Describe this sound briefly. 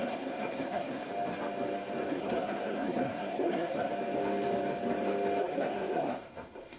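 Tricity Bendix AW1053 washing machine running.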